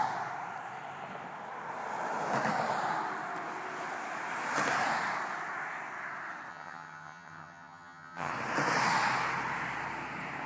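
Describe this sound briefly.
Highway traffic: about five vehicles pass one after another, each a rising and falling rush of tyre and engine noise.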